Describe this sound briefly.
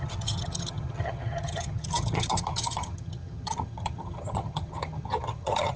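Small metallic clicks and rattles from handling a new electrical outlet and stiff 14-gauge copper wires as the looped wire ends are hooked onto the outlet's terminal screws.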